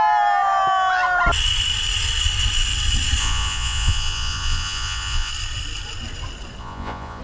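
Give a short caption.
A long whoop from a person on a whitewater raft, sliding down in pitch.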